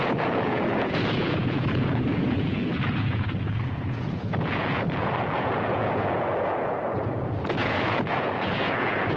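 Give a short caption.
Artillery barrage.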